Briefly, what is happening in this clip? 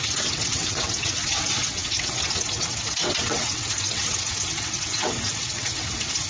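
Sliced onions sizzling steadily in hot ghee in a stainless steel frying pan, being fried to light pink for a tarka.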